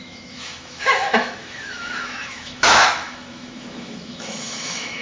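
A single sharp, very loud crack about three seconds in that dies away within half a second, with fainter brief sounds before it.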